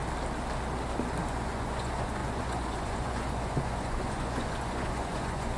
Soundscapes > Nature
Rain outdoors
Rain recorded outdoors in a suburban neighborhood. The first part is standard rainfall and the second part is heavy rainfall. Recorded using a Amazon Basics Microphone AMZ-S6524A.
outdoor, rain, raindrops, rainfall, raining, storm, weather